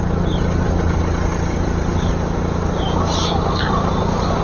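Open off-road jeep's engine running steadily as it drives along a rough dirt track, with a few short high chirps and a couple of light clicks over it.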